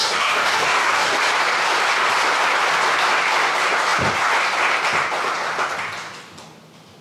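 Audience applauding: it builds quickly, holds steady for several seconds and dies away about six seconds in.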